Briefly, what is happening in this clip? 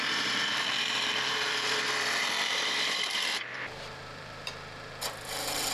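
Gouge cutting a cherry blank spinning on a Robust wood lathe: a loud, steady rushing cut as shavings fly off, broken by a few momentary gaps.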